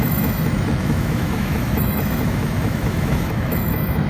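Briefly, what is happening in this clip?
Steady, faint low hum with a thin high whine from a syringe pump's motor pushing fluid into a microfluidic chip.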